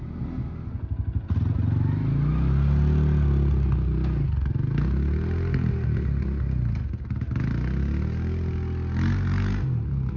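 CFMoto CForce 500 ATV engine running and revving, its pitch rising and falling. It gets louder about one and a half seconds in, and a short hiss comes near the end.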